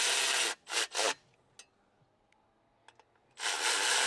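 Cordless ratchet spinning bolts into an aluminium mount panel. It gives a burst of a little over a second with two short blips after it, then a pause, then another burst of about a second near the end followed by one short blip.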